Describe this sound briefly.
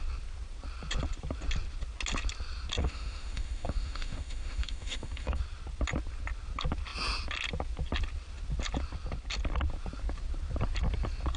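Footsteps crunching irregularly on loose rock and stones, with a steady low rumble of wind on the microphone.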